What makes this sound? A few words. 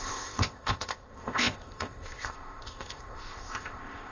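handling noise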